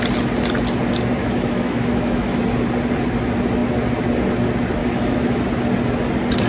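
Soda drunk from a plastic bottle, with faint clicks early on and a short plastic rustle near the end, over a steady low hum in a small room.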